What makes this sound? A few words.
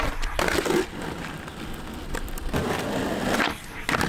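skateboard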